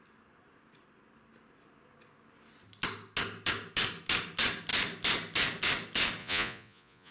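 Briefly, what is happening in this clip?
Hammer blows in the workshop.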